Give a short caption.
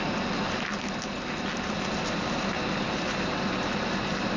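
Heavy truck-and-trailer combination driving slowly past, running steadily with a high whine over its rumble.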